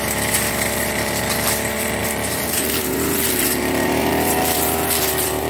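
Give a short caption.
Firman FGB389 backpack brush cutter's small petrol engine running at high revs.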